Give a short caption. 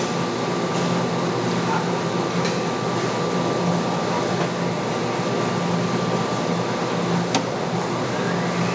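Stainless-steel front-loading washing machine running its wash cycle.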